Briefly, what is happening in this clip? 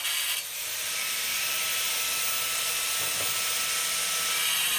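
Electric angle grinder with a diamond blade cutting into a marble slab: a loud, continuous grinding whine whose pitch wavers as the blade bites into the stone, with a few brief dips where the cut is eased off and started again.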